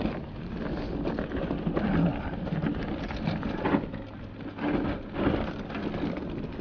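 Mountain bike rattling over a rough, rocky dirt trail on a fast descent: tyres crunching on loose ground with frequent knocks and clatter from the bike over bumps.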